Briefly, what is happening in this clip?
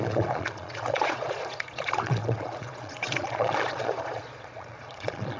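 Kayak paddles dipping into the water with repeated splashing strokes.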